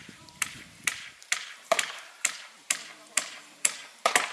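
Hand-tool blows striking wood in a steady rhythm, about two a second, each one sharp with a brief ring, as the fence is being built.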